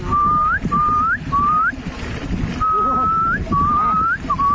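A person whistling a run of seven notes, each held level for about half a second and then sweeping sharply upward at its end, with a short pause in the middle of the run.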